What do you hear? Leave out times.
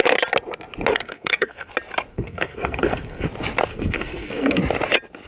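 Close handling noise.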